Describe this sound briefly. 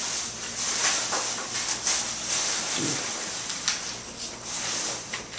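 Scratchy rustling and scraping of paper close to the microphone, with many small taps.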